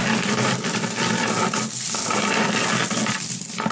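Thousands of Zen Magnets neodymium ball magnets clicking, crackling and grinding against each other as a large magnet-ball structure is crushed by hand. It makes a dense, continuous rattle that is loudest at the first collapse.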